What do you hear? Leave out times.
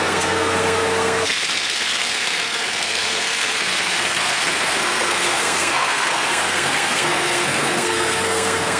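Large drum wood chipper running and chipping wood: a loud, steady mechanical clatter with a steady whine.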